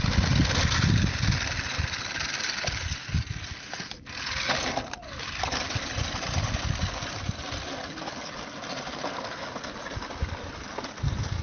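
Electric motor and gearbox of an eight-wheel RC rock crawler whirring under load as it tows a toy dump truck, with the plastic wheels rattling over concrete. The whir drops out briefly twice, about four and five seconds in.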